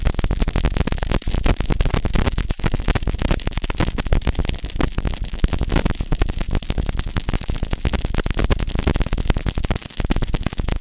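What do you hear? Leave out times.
Harsh noise wall: a loud, dense wall of distorted static that fills the whole range from deep rumble to hiss and churns without change, broken only by brief momentary dropouts.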